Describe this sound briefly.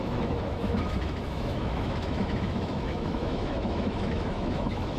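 Vintage Manx Electric Railway tram car running along its narrow-gauge track: a steady rumble of wheels on rails with occasional clicks over rail joints.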